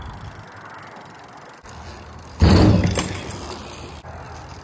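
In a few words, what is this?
BMX bike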